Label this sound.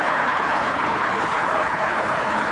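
traffic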